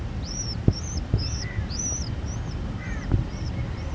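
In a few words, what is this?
pigeon squab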